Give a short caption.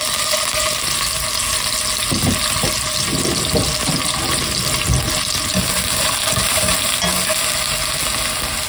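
Salmon fillet sizzling in hot oil in a nonstick frying pan, with scattered crackles and pops.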